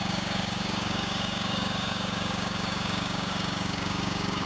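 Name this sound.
lawn mower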